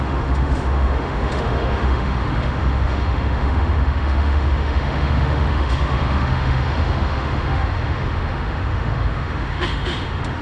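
A steady low engine rumble with a deep hum, and a few light clicks near the end.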